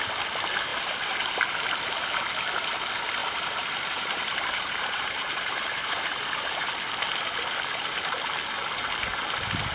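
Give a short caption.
Electric motor and propeller of a 1/24-scale radio-controlled model fast boat running at speed on the water: a steady high whine with a hiss of spray.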